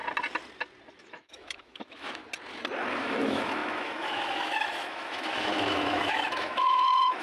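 Metal parts knocked and handled, then a metal lathe running with a steel rod spinning in its chuck. Near the end the turning tool meets the end of the rod and gives two loud, steady high squeals.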